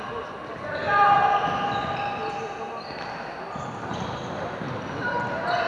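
Floorball play in an echoing sports hall: players calling out and shoes squeaking on the court floor, with knocks from sticks and ball.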